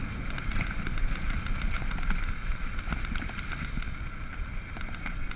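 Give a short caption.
Mountain bike ridden fast along a dirt woodland trail: the tyres rumble on the dirt, the bike rattles over bumps with many sharp knocks, and wind hits the microphone.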